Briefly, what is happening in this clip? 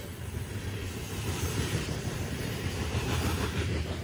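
Coal train's hopper cars rolling past at close range.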